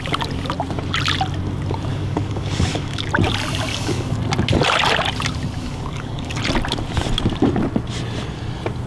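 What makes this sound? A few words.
fish splashing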